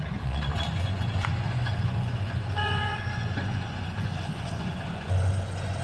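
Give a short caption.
Diesel engines of a Sonalika DI 50 tractor and a working excavator running steadily.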